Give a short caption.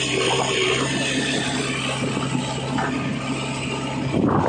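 JCB 3DX backhoe loader's diesel engine running with a steady hum while the backhoe arm dumps soil and digs.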